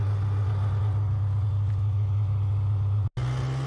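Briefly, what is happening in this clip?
Snowmobile engine running steadily while towing snow tubes on a rope.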